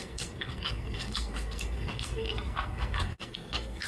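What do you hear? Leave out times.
A person chewing and biting food, with irregular crunches and mouth clicks and a few louder bites.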